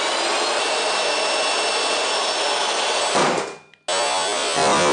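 SawStop table saw running at full speed with a steady whine. About three seconds in, the blade touches a sausage and fires the skin-detecting brake: a sharp bang, and the running sound dies away within about half a second as the blade is stopped and dropped below the table. Just after, a different loud sound starts abruptly.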